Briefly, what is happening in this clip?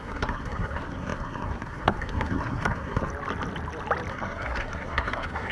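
Water splashing and rushing along the hull of a radio-controlled model boat, heard from a camera on board, with many small sharp slaps.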